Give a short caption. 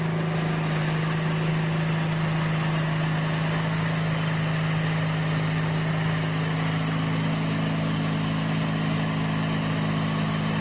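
The Sears GT18 garden tractor's 18 hp Briggs & Stratton horizontal twin running steadily under load, driving its shaft-driven 42-inch snowblower as it throws snow.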